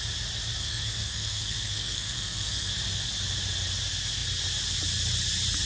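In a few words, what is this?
cicada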